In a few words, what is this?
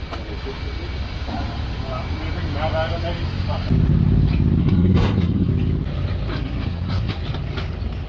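motorcycle engine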